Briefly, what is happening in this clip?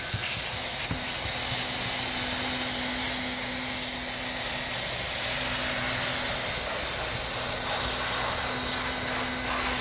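Handheld hot-air welding gun blowing steadily while TPO roofing membrane is heat-welded: a constant hiss, with a low hum under it that drops out briefly a few times.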